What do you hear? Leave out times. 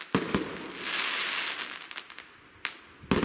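Aerial fireworks bursting in a continuous display.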